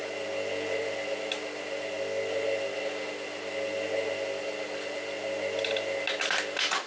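Candy Smart Touch washing machine humming steadily during its load-weighing and soaking phase. Near the end there is a quick cluster of clicks, and the hum cuts off.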